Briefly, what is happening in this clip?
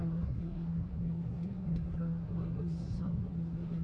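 Steady drone inside a parked Airbus A340-300's cabin: one low, even hum that doesn't change, with faint passenger talk in the background.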